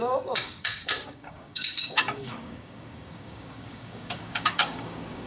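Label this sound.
ratchet wrench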